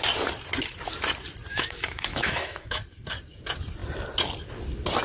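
Ice being chopped off a concrete driveway: irregular clicks and taps of breaking ice and loose shards clinking on the pavement.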